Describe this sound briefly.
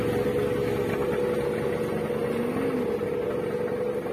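Fire truck engine running steadily, a continuous even hum, while a hose fed from the truck is in use.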